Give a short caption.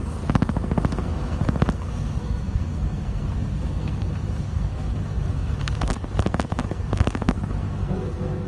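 Interior sound of a city bus driving: a steady low engine and road rumble with frequent rattles and clicks from the body.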